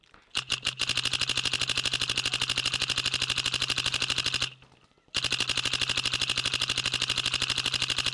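Paintball marker firing in long rapid strings close to the microphone: a few separate shots, then a fast, even stream of shots, a brief break about five seconds in, and another stream. A steady low hum runs under the shots while it fires.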